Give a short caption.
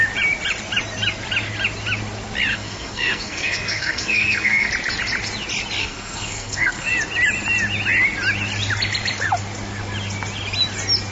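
Many small birds chirping in quick, overlapping calls, over a faint steady low hum.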